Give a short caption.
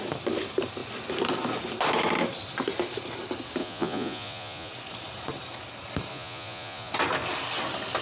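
Ground chuck and chopped onion sizzling in a frying pan.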